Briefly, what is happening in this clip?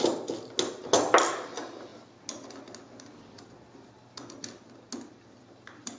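Steel grill rods and tubes tapping and clinking as they are fitted together by hand, with small metal parts such as a nut being handled. Irregular taps and knocks.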